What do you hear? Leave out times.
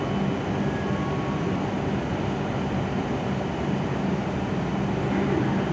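W7 series Shinkansen train rolling slowly alongside the platform and coming to a stop, with a steady low hum.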